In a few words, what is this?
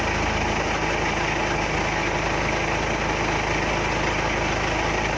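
vehicle engine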